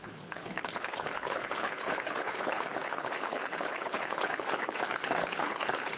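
Seated audience applauding: many hands clapping, starting about half a second in and stopping just before the end.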